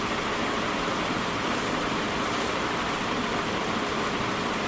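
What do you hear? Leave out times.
Steady background noise: a constant even hiss with a faint low hum, unchanging throughout.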